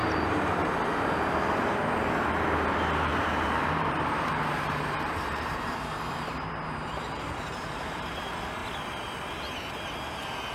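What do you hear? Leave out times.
Road traffic passing on a nearby road: steady tyre noise with a low engine hum from a passing van.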